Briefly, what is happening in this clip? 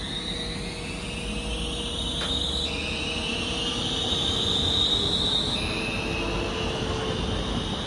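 BLS electric multiple unit pulling away from the platform.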